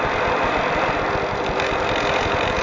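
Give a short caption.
Electric RC glider in flight, heard from its onboard camera microphone: a steady whirring drone with a hum that wavers slowly in pitch.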